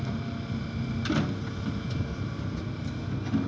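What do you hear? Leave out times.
Hitachi EX200 crawler excavator's diesel engine running steadily under digging load, with hydraulic noise as the boom and bucket work the soil.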